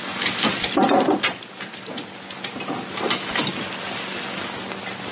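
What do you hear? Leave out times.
Scattered clinks and knocks of glass bottles and packages being handled and set on shelves.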